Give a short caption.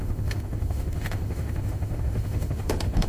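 Boat engine running with a steady low rumble.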